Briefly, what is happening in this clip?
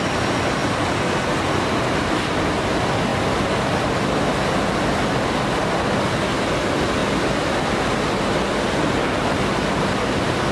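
WEEKE Optimat BHX 560 CNC through-feed drilling machine running with its dust extraction on: a steady, even rushing noise with no separate drilling strokes.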